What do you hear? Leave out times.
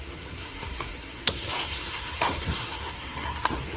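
Scrambled eggs sizzling in hot oil in a skillet while a spoon stirs and turns them over, with scattered short scrapes against the pan.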